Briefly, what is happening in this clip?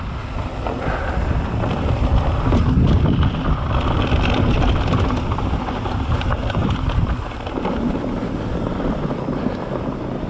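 Wind buffeting a GoPro's microphone as a mountain bike rolls fast down a dry dirt trail, with steady tyre noise on dirt and gravel and scattered rattles and knocks from the bike over bumps.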